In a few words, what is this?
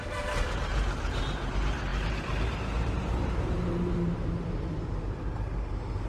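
road traffic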